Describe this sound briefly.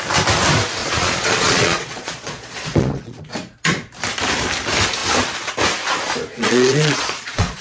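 Plastic protective wrap being peeled and crumpled off a 1/14-scale metal-and-wood lowboy trailer, crinkling in uneven spells, with knocks and clicks from handling the trailer on a table.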